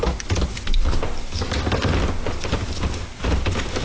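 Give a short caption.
Small clicks, rattles and knocks of hands fitting crimped wire connectors onto boat battery terminals and moving wires around. There are a few louder knocks and rustles.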